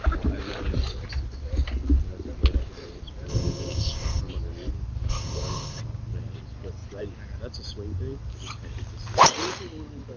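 A driver striking a golf ball off a tee: one sharp, loud crack about nine seconds in, over faint background talk.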